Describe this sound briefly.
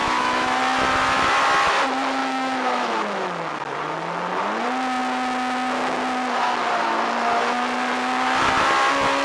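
Peugeot 106 GTI's 1.6-litre 16-valve four-cylinder engine on Jenvey individual throttle bodies, heard from inside the cabin, running hard under load, its pitch dipping and climbing again.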